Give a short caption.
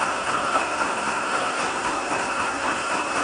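Nail-making machine running at production speed, a rapid, even run of strokes as it forms steel nails from wire.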